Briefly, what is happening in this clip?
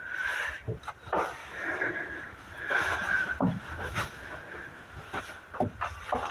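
Footsteps, scuffs and creaks of someone walking over a debris-strewn wooden floor, with a run of short, sharp knocks.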